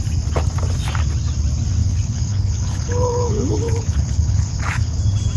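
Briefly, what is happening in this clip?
Steady high chorus of insects chirping, over a low rumble, with scattered light clicks.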